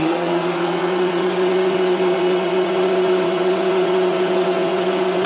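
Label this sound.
router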